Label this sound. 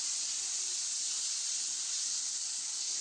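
frying food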